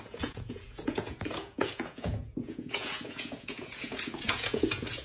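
A cat's feet pattering and scuffling on a wooden floor: a quick, irregular run of soft taps.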